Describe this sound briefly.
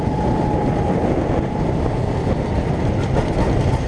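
A go-kart's small engine running steadily under way, heard from the driver's seat.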